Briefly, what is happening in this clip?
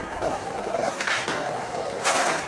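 Skateboard wheels rolling over a smooth concrete floor, a steady rumble broken by several short louder bursts of noise.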